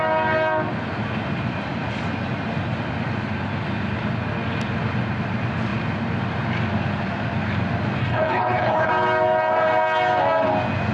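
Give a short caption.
Diesel freight locomotive air horn sounding the grade-crossing signal: long, long, short, long. Under it runs the steady rumble and clatter of a passing double-stack intermodal train.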